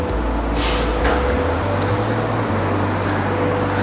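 Steady hum of running process machinery, the pump and vibrators of a graphene electrochemical cell, with a low rumble and a steady mid-pitched tone. A brief hiss comes about a second in.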